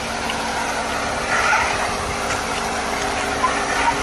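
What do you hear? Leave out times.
Jeep Wrangler Rubicon engine running steadily at low revs as the Jeep crawls down a rocky trail, with scattered short knocks and crunches of tyres over rock.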